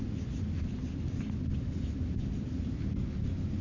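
Red marker pen writing on a whiteboard: faint, scattered scratching strokes as characters are written, over a low room hum.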